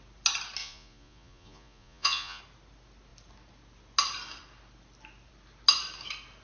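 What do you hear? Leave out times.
Metal spoon clinking against a small porcelain bowl while sauce is spooned out of it: about seven separate clinks at uneven intervals, each ringing briefly.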